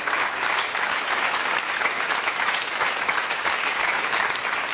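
A seated audience applauding steadily, with dense, even hand-clapping that cuts off suddenly at the end.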